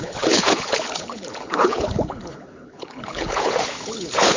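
Water sloshing and splashing around the legs of a person wading through shallow water over deep mud, in three surges with gurgling between.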